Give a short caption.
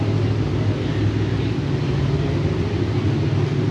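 An engine running steadily, a low droning hum.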